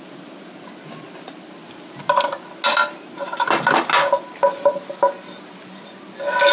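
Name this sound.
cooking tongs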